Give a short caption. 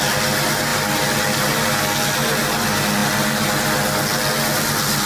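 500-bar high-pressure washer running steadily: the loud hiss of the water jet blasting mud off steel road wheels over the even drone of the pump's motor.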